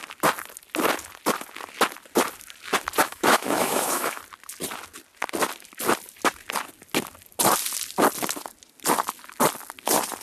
Footsteps - Exterior - various steps, stumble, stops, dirty, stony path
I had a walk outside during the day, I tried to denoise the mainstreet that is a couple of hundred meters away as goog as possible.
Recorded with Behringer B-2 Pro.